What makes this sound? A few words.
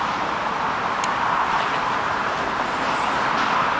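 vehicle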